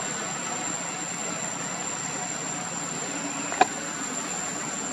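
Steady noisy outdoor background with a constant high-pitched whine, and one sharp click a little under four seconds in.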